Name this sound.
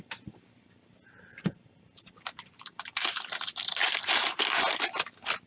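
foil wrapper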